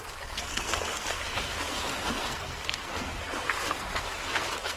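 Sea water washing and fizzing over a rocky shore, a steady crackling hiss of small waves, with a low rumble underneath.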